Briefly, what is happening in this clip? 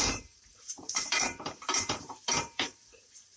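Wooden spoon scraping and knocking against a stainless steel pan in irregular strokes while stirring and breaking up browned ground beef.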